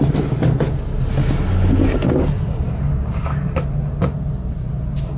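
Plastic snap-latch food container being opened: several sharp plastic clicks and knocks as the latches are unclipped and the lid is lifted off, over a faint low steady hum.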